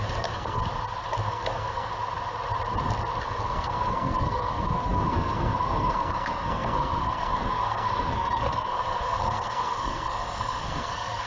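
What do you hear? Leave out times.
Wind buffeting the microphone of a bike-mounted camera and tyre and road rumble from a racing bicycle riding in a fast pack at close to 30 mph, with a steady hum underneath and a few light clicks.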